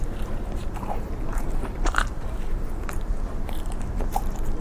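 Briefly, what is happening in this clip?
Close-up biting and chewing of a chocolate-iced Krispy Kreme doughnut, with many small, irregular mouth clicks and crunches of the chocolate coating throughout.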